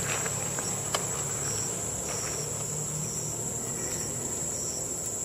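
Insects, likely crickets, calling: a continuous high-pitched trill with a second, shorter chirp repeating about every three-quarters of a second. A single sharp click sounds about a second in.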